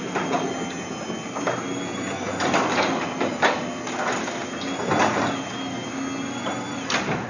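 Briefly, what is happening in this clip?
LiftMaster belt-drive garage door opener running as it raises an aluminum sectional garage door: a quiet, steady hum with a faint high whine, and scattered light clicks and rattles from the moving door.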